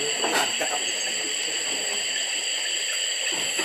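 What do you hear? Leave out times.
Evening chorus of tropical forest insects: a steady, high-pitched drone in several bands, with indistinct voices murmuring beneath it.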